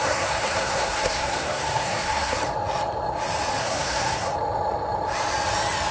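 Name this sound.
RC excavator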